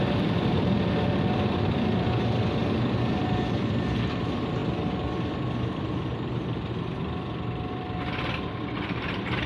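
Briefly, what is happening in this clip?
Road-building machinery running steadily: first a street with a motor grader and motorcycles.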